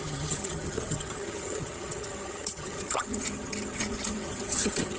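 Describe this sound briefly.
Clear plastic blister packaging of a memory card crackling and clicking as it is handled, pried and cut open with scissors, with scattered sharp cracks.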